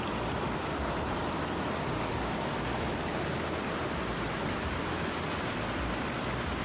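Steady rush of a mountain stream's water flowing over rocks.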